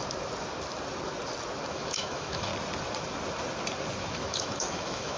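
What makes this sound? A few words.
food handling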